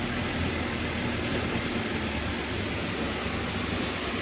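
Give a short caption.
Engine and road noise of a moving vehicle, heard from inside the cabin.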